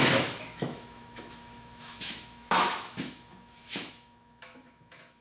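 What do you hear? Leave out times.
A handsaw cross-cutting wood held in a bench hook: two bouts of quick back-and-forth strokes.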